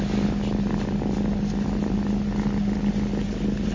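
Kitten purring steadily while its belly is rubbed, with a steady low hum underneath.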